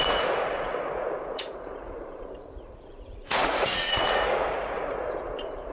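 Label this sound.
rifle and steel target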